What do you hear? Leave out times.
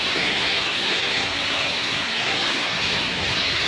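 Waterfall pouring down a rock face and splashing onto the rock slab below, a loud, steady, hissing rush.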